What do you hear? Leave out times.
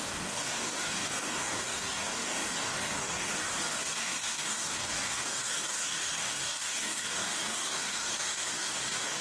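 Eurocopter EC135 rescue helicopter's twin turbine engines and rotor running steadily as it hovers and sets down on its landing pad. After touchdown the low rotor rumble thins out, leaving the steady turbine whine with the rotor still turning.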